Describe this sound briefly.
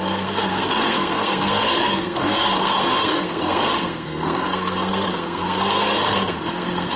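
Quad bike engine running, its revs rising and falling again and again.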